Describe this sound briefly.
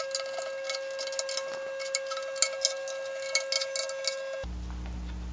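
Irregular light metallic clicks and ticks of small steel screws being set into the holes of a steel tank lid, over a steady hum.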